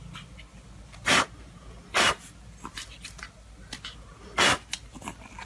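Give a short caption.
Pug puppy yapping in play.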